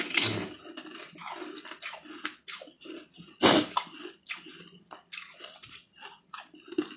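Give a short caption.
A metal spoon clinks and scrapes against a steel bowl, mixed with crunchy chewing close to the microphone. It comes as a string of sharp clicks and short crunches.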